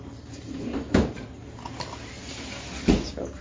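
Two brief clicks as pieces of hard ribbon candy are handled, about a second in and again near the end.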